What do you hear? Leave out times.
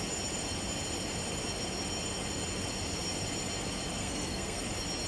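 Oxy-fuel cutting torch burning, a steady rushing hiss, as it cuts the old fire tubes out of the boiler's tube sheet.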